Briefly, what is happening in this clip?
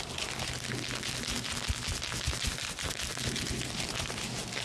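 Shaving brush swirling and whipping soap into lather in a plastic tub, close to the microphone.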